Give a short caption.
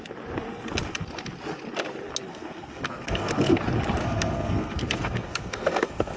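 Mountain bike rolling fast down a dirt and rock singletrack: a steady rush of tyre noise and wind on the microphone, broken by frequent sharp clicks and rattles as the bike hits rocks and roots.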